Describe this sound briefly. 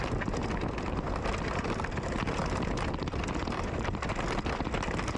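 Mountain bike rolling over a rough trail: wind buffeting the microphone over a continuous rattle of the bike, with many small knocks throughout.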